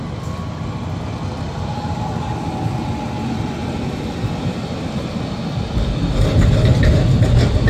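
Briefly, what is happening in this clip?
Articulated city tram approaching and passing close by: steel wheels rumbling on the street rails, growing louder as it goes past, with a faint rising whine early on and a few light clicks.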